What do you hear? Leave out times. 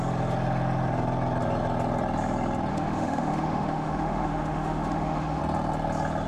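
BMW F80 M3's twin-turbo straight-six engine idling steadily at the exhaust, warming up after being started.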